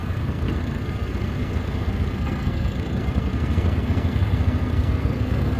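Small gasoline engine on a gigging boat running steadily at low speed, a constant low hum with no change in pitch.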